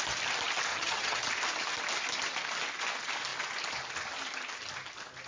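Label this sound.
applause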